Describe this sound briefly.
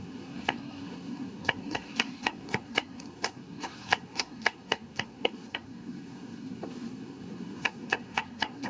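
Kitchen knife slicing shallots on a wooden chopping board.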